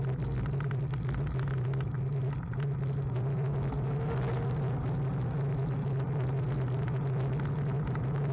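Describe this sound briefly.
Loud, steady low rumble of wind and road vibration on a camera mounted on a moving Xiaomi M365 Pro electric scooter.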